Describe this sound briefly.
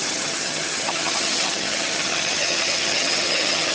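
Twin Otter floatplane's turboprop engine and propeller running steadily, heard from inside the cabin, with a thin high whine over the drone while the plane is still on the water.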